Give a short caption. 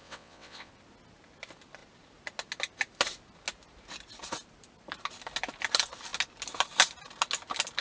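Rigid plastic clamshell packaging being cut and pulled open by hand.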